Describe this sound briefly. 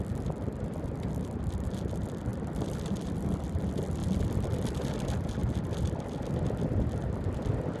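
Wind buffeting the microphone and tyres rumbling on asphalt as a bicycle coasts fast downhill, the bike rattling over the road surface.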